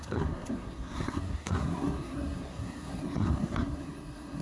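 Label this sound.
fireworks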